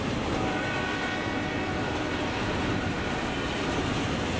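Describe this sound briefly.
Freight locomotive's multi-note air horn finishing a grade-crossing signal.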